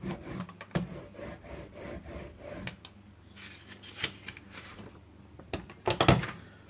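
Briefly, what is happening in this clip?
Hands handling paper and plastic on a tabletop.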